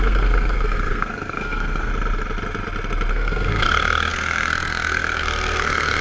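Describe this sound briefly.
Small minibike engine running under way, filmed from a camera on the bike, with a heavy low rumble of wind on the microphone.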